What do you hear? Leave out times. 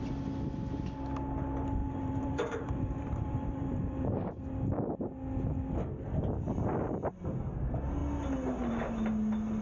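Autocar/Heil front loader garbage truck running its packer: the engine and hydraulics hold a steady hum while the packer blade pushes trash toward the back of the hopper.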